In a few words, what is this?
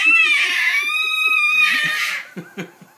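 baby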